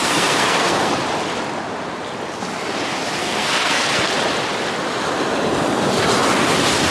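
Ocean surf breaking and washing up a beach, rising in three surges a few seconds apart.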